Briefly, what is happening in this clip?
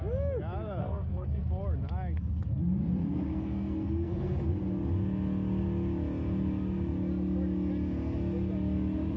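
Drag race launch of a Ford SVT Lightning pickup and another car.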